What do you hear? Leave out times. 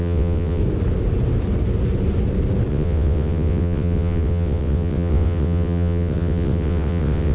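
Suzuki motorcycle engine running at speed on the open road under heavy wind rush on the microphone.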